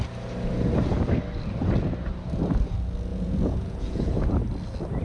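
Sportfishing boat's engine running with a steady low hum, mixed with wind buffeting the microphone in irregular gusts.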